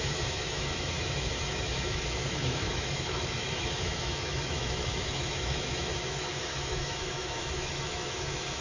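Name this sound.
gas torch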